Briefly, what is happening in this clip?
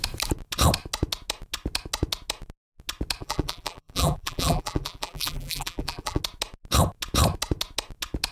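Close-miked mukbang eating sounds: fast wet chewing, smacking and crunching.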